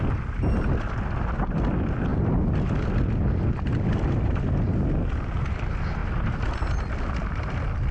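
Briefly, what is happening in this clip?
Wind buffeting the action camera's microphone during a fast mountain-bike descent, over the steady crunch of tyres on loose stony dirt. A Mondraker Crafty Carbon XR electric mountain bike rattles and knocks as it runs over rocks.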